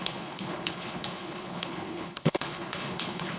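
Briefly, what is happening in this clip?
Chalk writing on a blackboard: faint scratching broken by many sharp taps as the chalk strikes the board. It comes in two stretches.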